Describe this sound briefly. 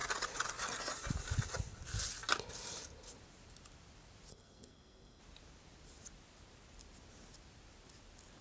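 Hobby knife cutting through the tick marks of a balsa wood sheet: intermittent short scratchy cuts and clicks of the blade.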